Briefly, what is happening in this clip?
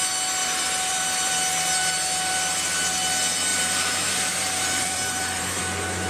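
Industrial log-sawing machinery running and cutting through logs.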